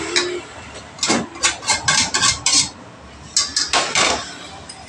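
A plate and a wire whisk clanking against a stainless steel mixing bowl as margarine and lard are knocked off into the mix: a run of about seven quick metallic clanks, then, after a short pause, about four more.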